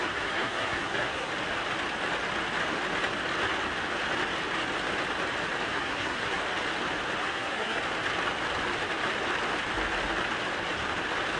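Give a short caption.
Steady rain falling, an even unbroken hiss with no breaks or gusts.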